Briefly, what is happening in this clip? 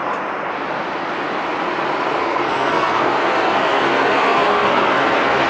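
Steady road traffic noise with a Haruka limited express electric train running along an elevated railway track.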